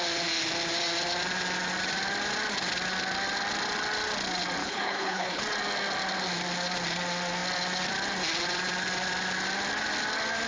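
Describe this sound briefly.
125 cc two-stroke kart engine at full racing speed, its revs climbing along the straights and dropping off into the corners several times over.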